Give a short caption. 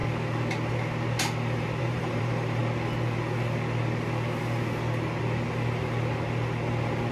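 Steady low hum of a running appliance motor.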